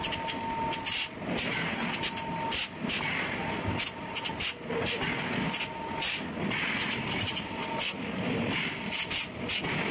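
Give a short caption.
Forging-shop din: frequent, irregular sharp metal clanks and knocks over a steady mechanical noise, with brief ringing tones from struck steel.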